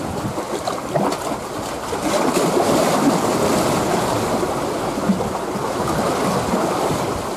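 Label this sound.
sea waves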